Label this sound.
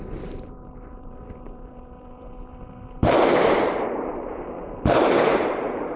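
gunshot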